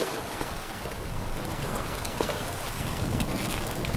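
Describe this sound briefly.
Small waves lapping and washing at the water's edge, a steady wash with a few gentle swells.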